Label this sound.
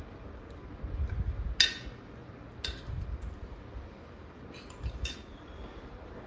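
cutlery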